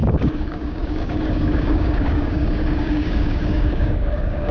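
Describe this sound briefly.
Mountain bike being ridden along a dirt trail: a low rush of wind over the microphone.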